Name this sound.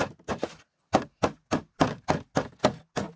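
tool strikes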